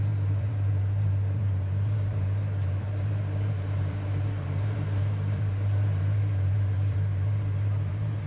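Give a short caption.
Slipform concrete paver running steadily: a constant deep machine hum.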